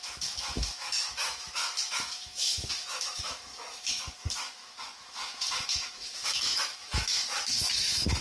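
A pit bull scrambling on a hardwood floor as it jumps at a helium balloon: claws clicking and paws thumping, with the dog panting. The heaviest run of thumps comes near the end.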